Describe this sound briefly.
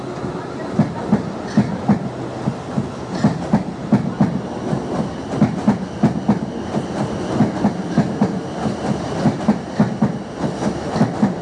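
Electric multiple unit passing close below.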